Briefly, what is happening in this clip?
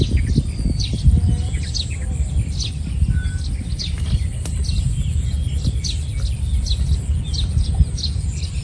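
Birds chirping in quick, short, repeated notes over a low, uneven rumble.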